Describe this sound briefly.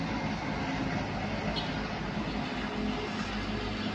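Heavy diesel engine of a high-deck tour bus running as it swings round a tight hairpin bend, amid passing road traffic. Short high-pitched squeals come and go a few times.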